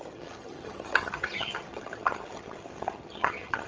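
Paper gift bag rustling and crinkling as a hand rummages inside it, with a scatter of light clicks and taps.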